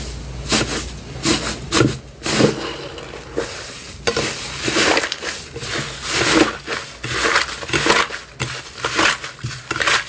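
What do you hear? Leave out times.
Hands pressing and crumbling a crumbly green tofu-dregs slime, with dense crackling and crunching.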